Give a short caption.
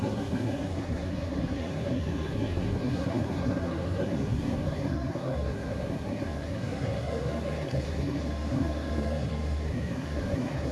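CN freight train rolling past: a loud, steady rumble of the train on the rails, with a steady hum running through it.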